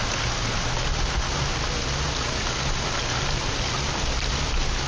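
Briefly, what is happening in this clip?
Wind buffeting the microphone.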